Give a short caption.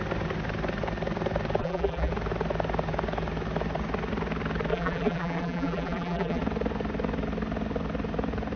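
Helicopter flying overhead.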